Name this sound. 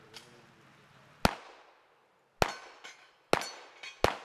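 gunshots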